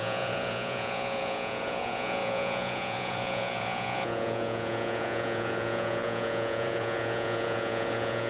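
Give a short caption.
Two-stroke backpack leaf blower running at a steady high speed.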